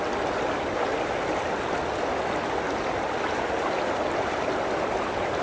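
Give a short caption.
Steady wash of moving water, an even rushing with no pitch or rhythm.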